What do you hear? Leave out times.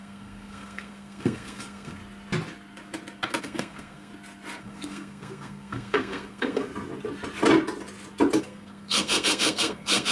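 Hand-tool work on a homemade band saw's steel frame: metal parts clicking, scraping and rubbing as screws and a threaded tensioning rod are turned. The sound comes in irregular bursts of fast clicks.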